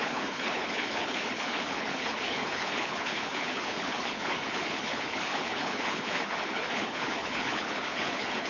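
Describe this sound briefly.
A steady, even hiss like falling rain, with faint light knocks from a cleaver slicing duck gizzards on a wooden chopping block.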